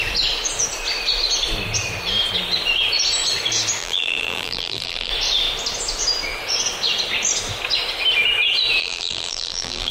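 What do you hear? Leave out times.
A dense chorus of small birds, many short high chirps and calls overlapping without a break, over faint outdoor background noise.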